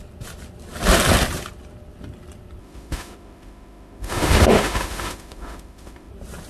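Crinkly fabric of a cat tunnel rustling as a ragdoll cat moves around inside it. It comes in two bursts about three seconds apart, the second louder, with a fainter rustle near the end.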